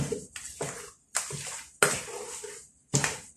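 A hand squishing and working thick puto batter in a large basin, in irregular strokes with short pauses between them.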